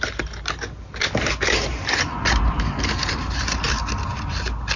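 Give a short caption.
Folded cardstock being pressed and shaped by hand.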